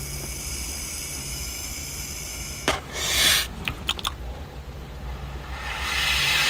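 A long draw on a vape pen, heard as a faint steady hiss for about three and a half seconds, then a short breath out and, near the end, a longer breathy exhale of vapour.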